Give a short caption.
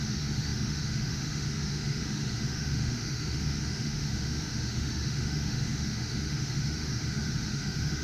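Steady whoosh of many cooling fans on GPU cryptocurrency mining rigs, a low hum with a thin constant whine above it.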